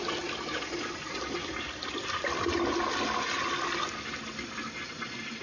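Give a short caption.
A toilet flushing after its tank was rebuilt with a Fluidmaster all-in-one kit.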